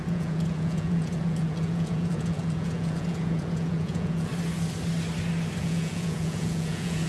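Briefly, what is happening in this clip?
Resina NRC-40 inline capping machine running empty small bottles through its spindle capping wheels: a steady low hum, with long spells of hissing that come and go.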